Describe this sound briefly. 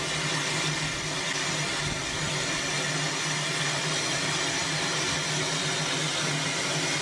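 Rio Grande Southern No. 20, a Schenectady-built steam locomotive standing under steam, hissing steadily with a constant low hum underneath.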